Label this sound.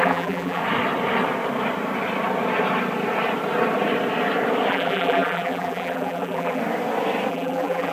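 aircraft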